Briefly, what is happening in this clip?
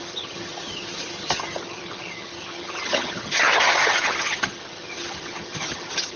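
Water being poured from a plastic bucket and splashing into a shallow muddy ditch, in several separate pours. Short high chirps are heard between the pours.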